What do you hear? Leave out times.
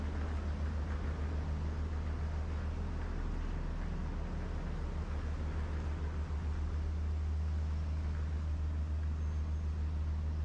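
Steady low drone of a docked ship's engines running, with a noisy hiss over it.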